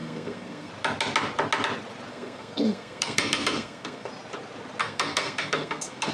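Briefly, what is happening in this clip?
Hand chisel paring out a lock mortise in a wooden door edge: short scraping, cracking strokes as the blade cuts the wood, coming in quick runs of several strokes with pauses between. The mortise is being enlarged to take a bigger mortise lock body.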